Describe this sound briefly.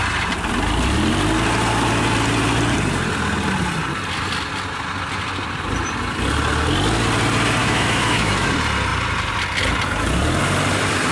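Engine of a tracked rice-hauling carrier running steadily under load.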